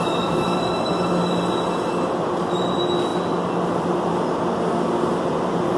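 Electric Salvador Metro train pulling in along the far track of an underground station: a steady rumble with a faint steady whine.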